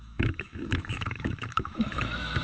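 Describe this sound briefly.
Underwater.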